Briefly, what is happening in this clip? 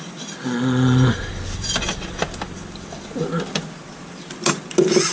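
Clicks, knocks and light clatter of hand tools and metal parts being handled on a table while swapping screwdriver bits and drivers.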